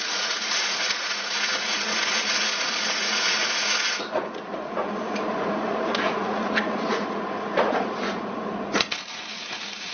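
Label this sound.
welder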